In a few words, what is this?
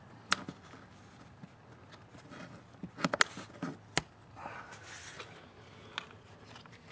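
latch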